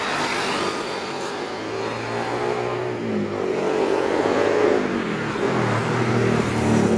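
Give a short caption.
Road traffic passing close by.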